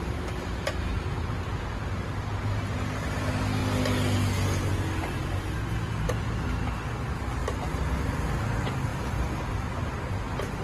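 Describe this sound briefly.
Road traffic noise, a steady low rumble of passing cars that swells gently a few times. Over it come a few sharp clicks and knocks as the blender jar and spoon are handled while the smoothie is poured out.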